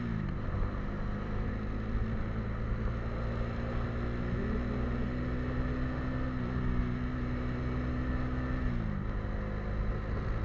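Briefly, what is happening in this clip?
Motorcycle engine running under way, with road and wind noise.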